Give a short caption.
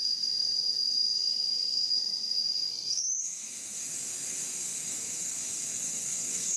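Model steam engine's boiler whistle blowing with a rush of steam hiss, its pitch changing as the valve is opened by different amounts.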